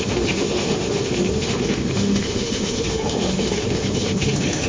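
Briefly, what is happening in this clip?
Hot cooking oil sizzling and crackling steadily in a frying pan after battered chicken drumsticks have been deep-fried.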